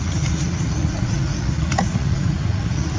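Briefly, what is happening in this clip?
Outdoor ambience: a steady low rumble under a high, uneven insect buzz, with a few sharp clicks.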